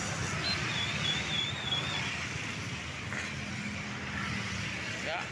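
Steady road traffic passing close by: motorcycle and car engines and tyres on a wet road. A brief wavering high whistle sounds about half a second in.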